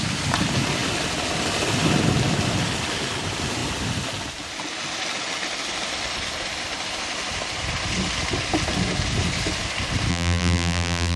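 Outdoor ambience: a steady hiss with gusty low rumble of wind on the microphone, which drops briefly about four seconds in.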